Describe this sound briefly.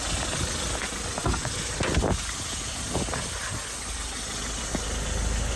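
A Peugeot Partner van's driver's door is unlatched and opened.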